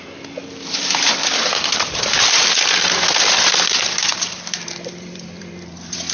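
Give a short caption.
Crackly rustling and crinkling close to the microphone, in two spells.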